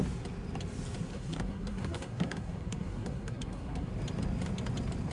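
Car engine and road noise heard from inside the cabin of a moving car: a steady low rumble.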